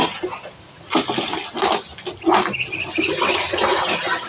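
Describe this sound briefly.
Steady high-pitched trill of insects, with a few sharp clatters and rustles of trash being pulled out of a clogged drainage canal.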